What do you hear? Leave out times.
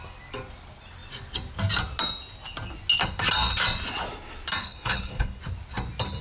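Metal roll-cage tube sections and a connecting sleeve knocking, clinking and scraping against each other as they are fitted together by hand.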